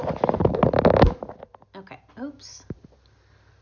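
Handling noise as a phone and a book are moved and set in place: a flurry of knocks and rustles, loudest just over a second in, then faint murmuring and a single soft click.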